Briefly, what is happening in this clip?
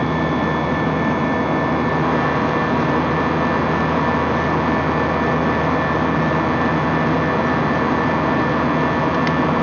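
Steady engine and airflow noise inside a jet airliner's cabin in flight, from the turbofan engine outside the window, with several steady humming tones in it.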